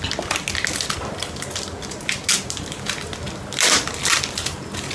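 Cellophane candy wrapper crinkling and tearing as it is peeled off by hand, in scattered crackles with a louder sharp crackle about four seconds in.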